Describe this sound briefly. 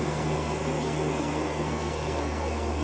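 Steady low electrical hum.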